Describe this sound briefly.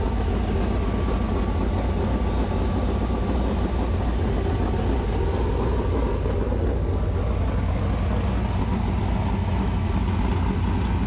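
Rock-racing buggy's engine idling steadily, heard close up from a camera mounted on the car.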